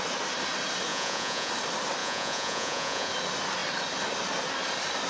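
Covered hopper cars of a Union Pacific freight train rolling past close by: a loud, steady roar of steel wheels on the rails.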